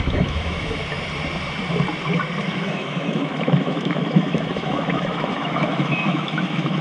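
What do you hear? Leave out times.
Scuba divers' exhaled regulator bubbles gurgling and rushing, heard underwater over a steady watery hiss.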